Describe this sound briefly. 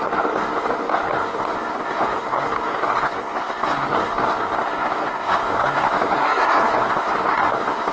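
Rain falling on a parked car's roof and windshield, heard from inside the cabin: a steady hiss dotted with the small ticks of drops, swelling a few times.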